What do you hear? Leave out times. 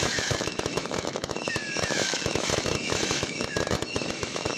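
Ground fireworks fountains spraying sparks with a dense, continuous crackle, overlaid by repeated short whistles that fall in pitch.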